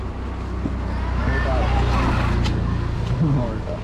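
A motor vehicle passing by on the road, its low engine rumble and tyre noise building to a peak about two seconds in and then fading away.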